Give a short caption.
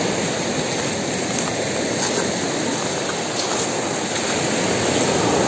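Small sea waves breaking and washing up over a pebble beach.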